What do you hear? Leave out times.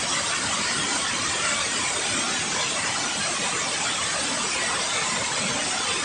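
Water pouring over a concrete dam spillway into the river: a steady, even rushing that does not change.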